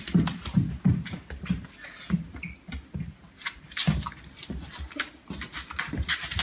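Scottish terrier making short, low whining grumbles in a broken string, asking for its dinner, with scattered sharp clicks and taps among them.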